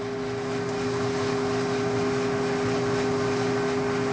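Valenta 7 fluid-bed coffee roaster running mid-roast: its loft-air blower gives a steady two-tone hum over a constant rush of air, getting slightly louder about a second in.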